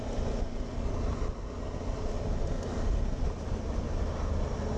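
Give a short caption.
Motorcycle engine running steadily while riding, over a constant rush of road noise.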